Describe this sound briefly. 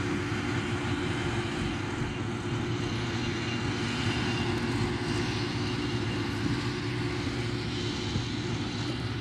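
An engine running steadily at a constant speed, an even drone with a low hum and a higher steady tone throughout.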